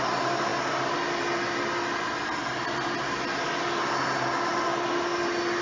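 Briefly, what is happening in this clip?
Hoover Elite 350 upright vacuum cleaner, fitted with a higher-performance 7-amp motor, running steadily as it is worked back and forth over carpet. Its motor gives a continuous whine, the level swelling and easing slightly.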